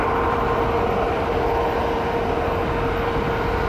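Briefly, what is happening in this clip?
EMD SD70I diesel-electric locomotive approaching at low speed.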